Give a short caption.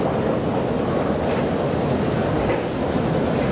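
Steady, even rumbling roar of log-yard machinery, a drum debarker and log crane at work.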